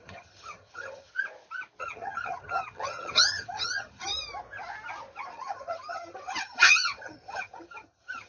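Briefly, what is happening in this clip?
A litter of young puppies whining and squealing, many short rising-and-falling cries overlapping one another.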